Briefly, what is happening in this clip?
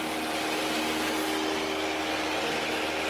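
Steady engine and propeller drone of a high-wing light airplane in flight, heard inside the cabin.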